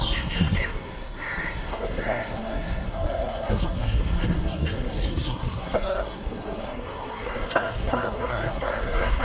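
Chickens clucking quietly in short, low calls that come and go, with a few higher chirps scattered among them.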